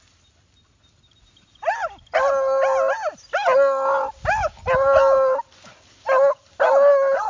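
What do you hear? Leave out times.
Hounds giving mouth while trailing a scent: repeated pitched barks come in bursts.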